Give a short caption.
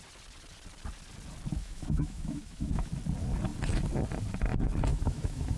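Handling noise on a 360fly camera's built-in microphone.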